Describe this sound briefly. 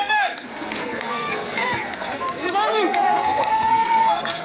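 Many voices of spectators and players shouting and calling at once during a five-a-side football match, with several long, loud calls standing out and a few sharp knocks among them.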